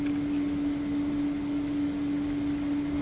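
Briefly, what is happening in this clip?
Jet airliner heard from inside the cabin: steady engine and cabin noise with a constant hum tone.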